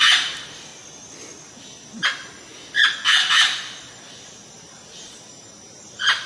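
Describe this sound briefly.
Parrot squawking.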